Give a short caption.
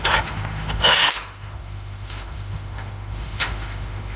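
Metal barrel-bolt latch on a wooden gate being worked by hand: scattered clicks and scrapes.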